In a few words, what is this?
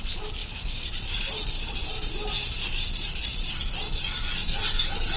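whetstone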